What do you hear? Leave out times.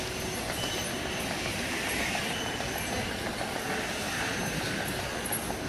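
Steady hum of a busy airport terminal hall, with indistinct voices murmuring through it and a few faint clicks.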